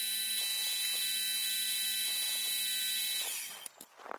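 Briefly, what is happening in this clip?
Drilling-machine spindle starting up and running steadily while it drills a small steel drill-rod connecting rod.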